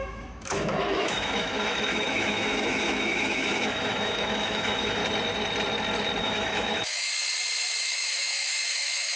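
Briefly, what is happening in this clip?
Metal lathe running and turning down a metal bar with a single-point cutting tool: a steady machine whine of high, even tones over a hiss.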